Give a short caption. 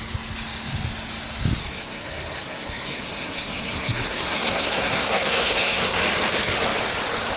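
Garden-scale model train running along outdoor track, heard from on board: a low rumble with scattered clicks of wheels over the rails.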